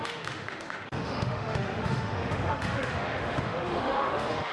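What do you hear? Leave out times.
Basketball game in a sports hall: a ball bouncing on the hardwood floor.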